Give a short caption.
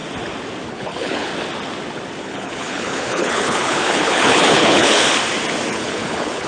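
Small sea waves breaking at the shore and washing up over sand and pebbles.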